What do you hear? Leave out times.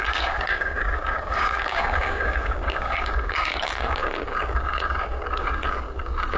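Wooden balls rolling along the grooved wooden blocks of a marble run: a continuous rolling rumble with a ringing wooden tone, broken by many sharp clacks as balls knock into each other and the track.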